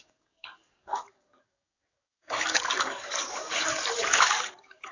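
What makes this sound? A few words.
pouring water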